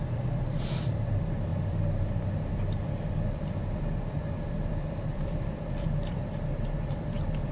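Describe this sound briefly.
Steady hum of a car's running engine and fan, heard from inside the cabin, with a few faint light clicks.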